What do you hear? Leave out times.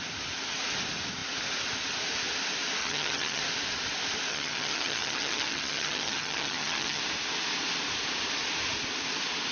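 Waterfall pouring down a rock face, a steady, unbroken rush of water.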